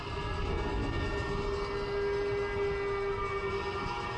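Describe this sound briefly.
Roller coaster train climbing a chain lift hill: a steady machine hum and whine from the lift chain and drive, over a rattling rumble.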